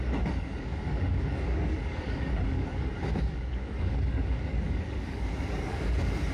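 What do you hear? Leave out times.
Kotoden 1200-series electric train running along the track, heard from inside the cab: a steady low rumble of wheels and running gear, with a couple of sharp clicks from the wheels crossing rail joints.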